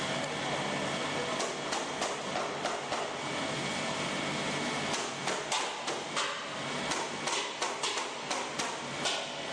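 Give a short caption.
Wheat-straw pellet production line running: loud, steady machinery noise with a few steady whining tones.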